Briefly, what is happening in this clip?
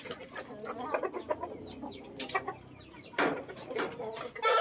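Shamo gamefowl in a yard.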